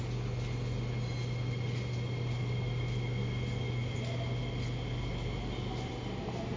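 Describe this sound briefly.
Kawasaki Nippon Sharyo C751B metro train standing at a platform with its doors open, its onboard equipment giving a steady low hum over a rumble.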